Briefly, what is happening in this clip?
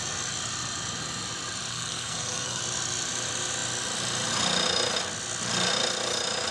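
Abrasive grinding wheel on a homemade camshaft grinder grinding a steel camshaft lobe.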